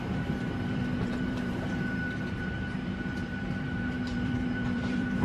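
Steady hum inside a parked Boeing 737-700's cabin: the air-conditioning and ventilation running, a low rumble with a couple of steady tones over it. A brief hiss comes near the end.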